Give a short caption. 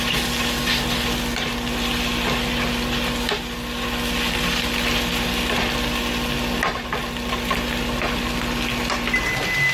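Scrambled eggs sizzling in a nonstick frying pan, stirred and scraped with a wooden spoon.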